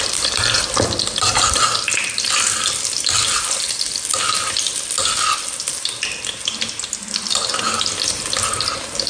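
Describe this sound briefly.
Batter-coated naan frying in hot ghee in a karahi: steady sizzling and crackling that slowly grows quieter, with a spoon stirring in the ghee.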